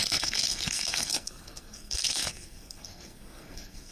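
Foil trading-card pack wrapper being torn open and crinkled by hand. It crackles for about the first second, then comes a second short burst about two seconds in, and softer rustling after that.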